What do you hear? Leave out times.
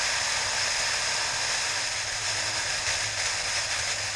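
Wind rushing over a helmet-mounted camera on a moving motorcycle, with the engine's low hum running underneath.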